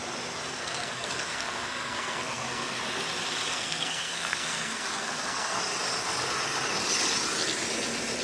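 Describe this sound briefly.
Several HO-scale model trains running at once on a track layout: a steady whir of small electric motors and wheels rolling on the rails, swelling and fading slightly as locomotives pass.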